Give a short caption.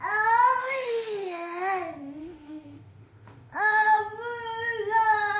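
A toddler girl singing in three long phrases, her high pitch wavering up and down, with short breaks between them.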